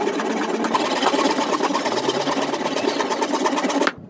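Handsaw cutting through a small protruding piece of hardwood to trim it flush with a wooden mallet head: a steady, rapid rasp of the teeth in the wood that stops suddenly about four seconds in.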